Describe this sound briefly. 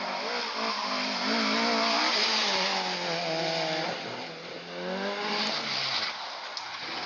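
Historic rally cars passing one after another at full throttle, among them an early Porsche 911 and a Mk1 Ford Escort. The engine note repeatedly climbs high and drops through gear changes and lifts.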